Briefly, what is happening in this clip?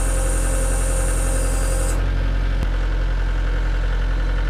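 Kubota L4701 tractor's diesel engine running steadily while its hydraulics lift the BH92 backhoe.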